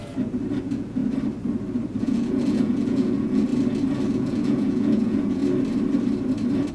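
RepRap 3D printer's stepper motors buzzing as its axes move the print head back and forth, following a waving hand. The buzz steps up in loudness about one and a half seconds in, with light ticks and rattles from the frame.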